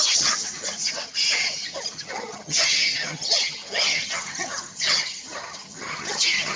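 A macaque screaming shrilly over and over, about once a second, as it is grabbed and scuffles with another macaque.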